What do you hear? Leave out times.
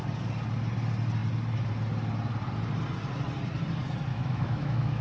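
A steady low mechanical drone, unchanging throughout, with no knocks or clicks standing out.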